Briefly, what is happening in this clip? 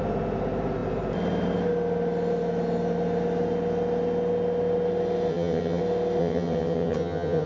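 LS XG3140H compact tractor's diesel engine running steadily while its backhoe digs.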